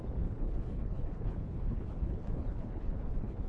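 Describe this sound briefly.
Steady brown noise: an even, deep rumbling hiss with most of its energy in the low end, unchanging throughout.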